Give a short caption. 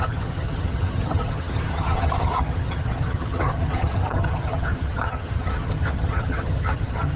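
Cardstock box being handled and pressed by hand: paper rubbing and rustling with a few sharp taps and clicks from the card, over a low steady rumble.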